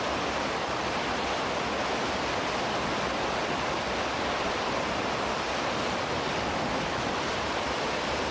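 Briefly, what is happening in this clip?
Churning propeller wash in a motor ship's wake: a loud, steady rush of foaming water.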